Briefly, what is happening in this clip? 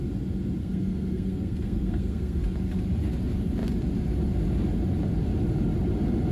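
Cabin noise inside a Southwest Airlines Boeing 737 on final approach and landing, heard from a window seat over the wing: a steady, loud, low rumble of engines and airflow.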